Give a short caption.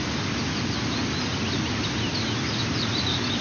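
Steady rushing outdoor background noise.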